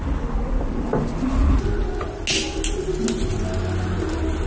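A lighter is struck with a sharp click about two and a half seconds in, then clicks again more softly, followed by a faint high hiss as it lights the wick of a small oil lamp. Light handling noise runs underneath.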